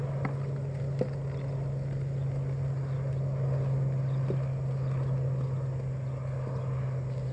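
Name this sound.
engine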